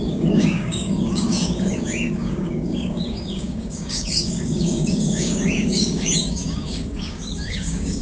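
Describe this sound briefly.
Small birds chirping and tweeting: many short, quick chirps from several birds, over a low steady background hum.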